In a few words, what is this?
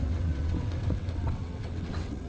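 vehicle engine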